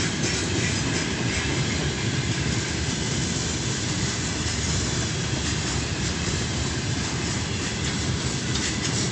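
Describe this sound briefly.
Freight train of open-top gondola wagons rolling past.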